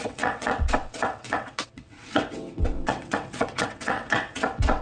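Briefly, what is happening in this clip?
Chef's knife slicing an onion on a wooden cutting board.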